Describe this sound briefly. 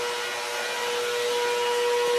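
Vacuum cleaner running steadily: a constant motor whine over rushing air, swelling and dipping a little in loudness.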